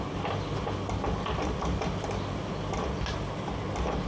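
A spoon clicking and scraping against a nonstick kadai while mashing and stirring potato stuffing: irregular light taps, a few a second.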